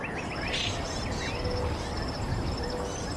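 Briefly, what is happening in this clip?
Birds chirping outdoors.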